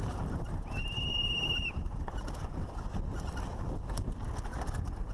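Lapierre Spicy 516 full-suspension mountain bike descending a dirt downhill track at speed: a constant loud rumble of wind and tyres with clicking rattles from the bike over bumps. A single high, steady whistle-like tone lasts about a second, starting about a second in.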